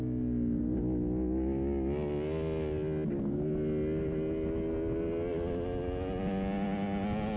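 Ducati Panigale V4 motorcycle's V4 engine accelerating hard on the throttle out of a corner, its pitch climbing steadily with a brief dip about three seconds in before rising again.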